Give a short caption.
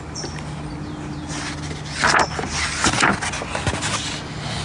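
Paper page of a picture book being turned by hand.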